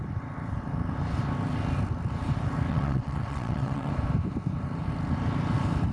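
Wind rumbling on the microphone over the steady whine of jet aircraft engines.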